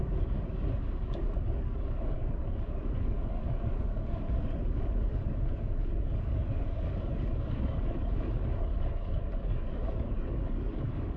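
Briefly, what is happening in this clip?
Steady wind rush on the microphone and the rolling noise of a bicycle in motion, as heard from a camera carried on the moving bike; mostly a heavy low rumble with no pauses.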